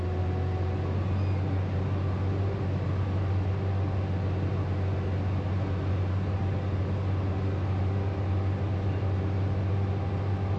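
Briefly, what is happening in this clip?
Diesel engine of a dump truck loaded with rock, pulling steadily uphill: a constant low drone with a pitched note that climbs slowly as it goes.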